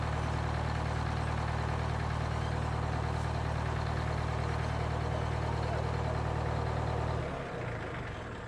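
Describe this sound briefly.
GM 4-71 supercharged two-stroke diesel ('Screaming Jimmy') running steadily with no load.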